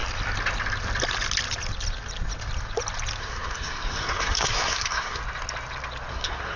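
Hands splashing and squelching through a shallow channel of muddy water while groping for catfish, with a few sharper splashes, the strongest just before the middle, over a steady low rumble.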